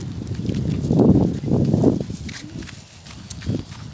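Wind buffeting the phone's microphone: irregular low rumbling gusts, loudest in the middle, easing off after about two seconds.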